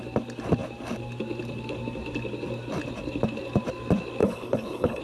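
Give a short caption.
Motor of a Moss Tropical Breeze Delux top-mount ceiling fan running, heard up close at the housing: a steady low hum and a faint high whine, with a thinner tone that slowly rises in pitch.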